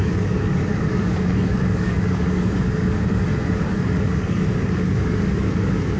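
Steady, loud low engine drone with a constant hum, unchanging throughout.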